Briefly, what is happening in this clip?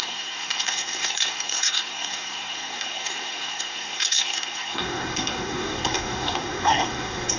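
Scattered light clicks and taps of metal parts being handled as a NEMA 23 stepper motor and its aluminium motor mount are set in place.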